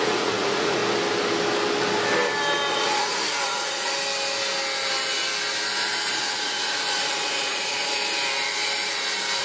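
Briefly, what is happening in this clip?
A dust collector runs steadily with a constant hum and makes most of the noise, while the quiet Baileigh WBS-14 14-inch band saw rips a thick board of 8/4 hard maple.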